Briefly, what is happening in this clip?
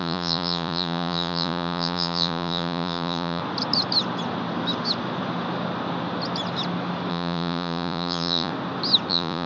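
Bald eagles calling: short, high-pitched chirps that fall slightly in pitch, coming in scattered groups of two or three, over a steady background hiss.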